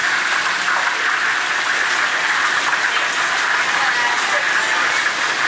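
Chicken deep-frying in a pot of hot oil, a steady loud sizzle.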